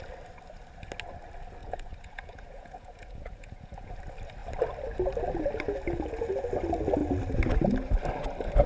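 Muffled underwater water noise heard through a GoPro's waterproof housing: a steady low rumble, then a louder stretch of bubbling gurgles from about halfway in, with a few dull knocks near the end.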